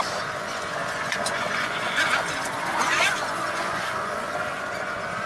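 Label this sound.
animal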